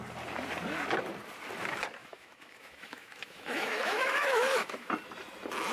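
Red deer stags roaring in the rut: rasping, wavering calls, a fainter one near the start, the loudest about four seconds in, and another beginning near the end.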